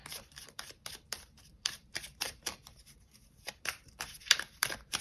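A tarot deck shuffled by hand: a quick, uneven run of soft card snaps and slides that stops near the end.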